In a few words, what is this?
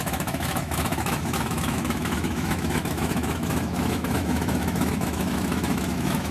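car engine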